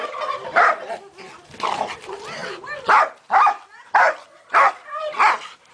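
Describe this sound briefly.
Dog barking over and over.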